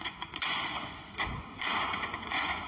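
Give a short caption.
Gear lever of a Powertrac constant-mesh tractor gearbox cut-away model being shifted repeatedly: a dozen or so sharp metallic clacks, some ringing briefly. The sliding couplers clack into and out of engagement while the gears themselves stay in mesh.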